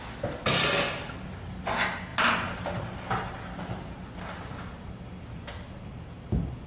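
Short scrapes, clunks and clicks of things being handled, the loudest a brief rush about half a second in and a couple of low thumps near the end, over a faint steady low hum.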